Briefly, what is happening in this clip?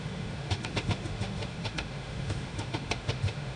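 Kitchen knife cutting summer squash and onion on a mat, making irregular runs of short, sharp taps as the blade strikes the surface. A steady low hum runs underneath.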